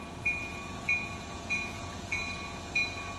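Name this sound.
locomotive bell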